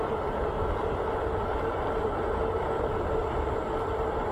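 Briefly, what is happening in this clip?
Bicycle rolling along a paved trail at steady speed.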